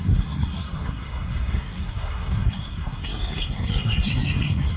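Small birds chirping, with a quick run of short falling notes about three seconds in, over a low rumble of wind on the microphone.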